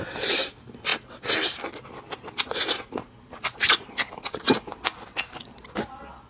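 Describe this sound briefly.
Close-miked eating sounds: sucking and slurping marrow out of braised bone pieces.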